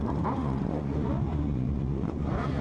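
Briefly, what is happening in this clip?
Many motorcycle engines running together, with revs rising and falling as bikes move through the crowd.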